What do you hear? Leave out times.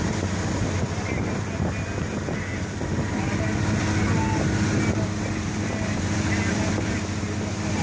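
Motorboat outboard engine running steadily at planing speed, its drone holding an even pitch, with wind noise on the microphone.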